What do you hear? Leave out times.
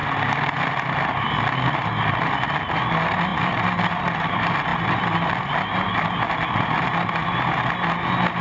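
Gaui 500X quadcopter's electric motors and propellers whirring steadily in flight, heard from on board.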